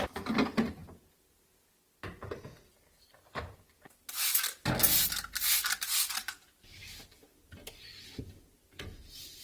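Plastic food containers knocking as they are handled, then a trigger spray bottle spritzing several quick hissing sprays onto a glass refrigerator shelf, followed by a cloth rubbing the shelf.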